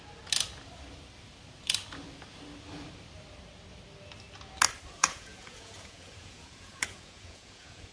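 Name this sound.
ratchet wrench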